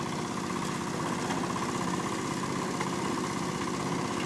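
Small single-cylinder stationary diesel engine running steadily, driving a grass chopper whose blades are spinning and cutting the grass fed into it.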